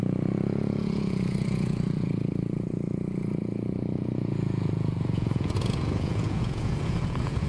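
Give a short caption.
Motorcycle engine running steadily at low speed, close by.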